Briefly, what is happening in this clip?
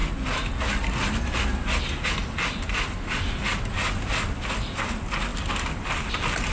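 Hands scrubbing shampoo lather into a wet dog's fur.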